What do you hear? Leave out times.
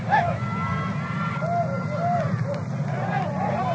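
Field-level sound of a soccer match: players shouting and calling to each other across the pitch over a steady low crowd and stadium rumble.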